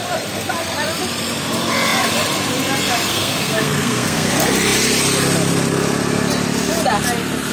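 A small motor vehicle's engine passing close by on the street: it grows louder to a peak about five seconds in, then fades. Voices murmur faintly, and there is one short knock near the end.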